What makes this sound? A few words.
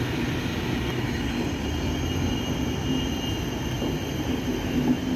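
passenger train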